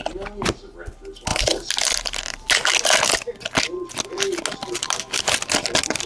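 Plastic card-pack wrapper being torn open and crinkled in two noisy bursts, about a second and a half and three seconds in, the second the loudest. Light clicks of cards being handled follow.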